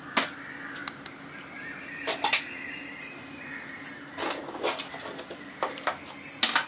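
A few scattered clinks and knocks of a ladle being set back into an aluminium pressure cooker beside a steel plate, over a steady low hum.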